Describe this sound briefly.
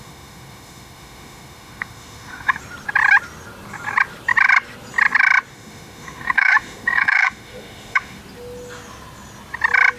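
Wild turkey calling.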